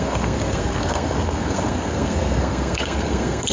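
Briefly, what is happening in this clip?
Close-up eating of fried chicken wings: biting and chewing with scattered sharp crackles.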